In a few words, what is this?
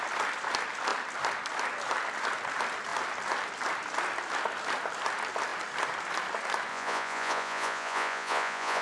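audience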